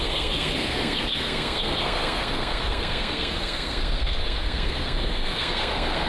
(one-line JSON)
{"title": "橋仔村, Beigan Township - Small beach", "date": "2014-10-15 12:54:00", "description": "Small beach, Sound of the waves, Small fishing village", "latitude": "26.23", "longitude": "119.99", "altitude": "17", "timezone": "Asia/Taipei"}